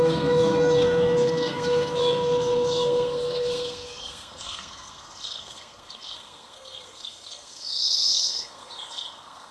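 A single long, steady held tone that stops about three and a half seconds in, over birds chirping; a brief louder burst of chirping comes near the end.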